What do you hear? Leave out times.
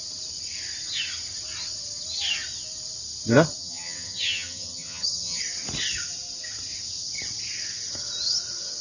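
Outdoor hillside scrub ambience.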